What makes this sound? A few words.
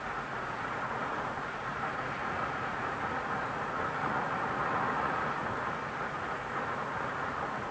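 car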